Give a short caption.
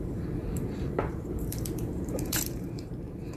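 Small clicks, snaps and crackles of the rubber layers of a Disney MagicBand being peeled and pried apart by hand.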